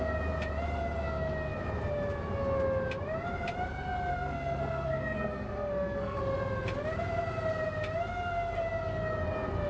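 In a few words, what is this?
siren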